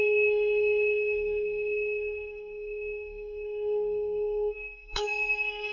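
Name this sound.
bell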